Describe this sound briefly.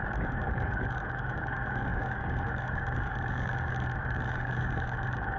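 Motorbike engine running steadily at cruising speed, with steady road and wind noise.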